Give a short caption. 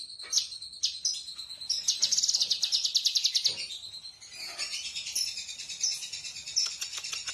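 Caged cucak kinoi leafbird singing steadily: a fast, unbroken run of high chirps and rattling trills.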